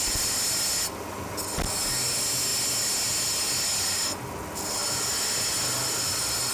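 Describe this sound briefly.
An agate cabochon is held against the wet, spinning wheels of a motor-driven multi-wheel grinding machine, shaping and smoothing the stone.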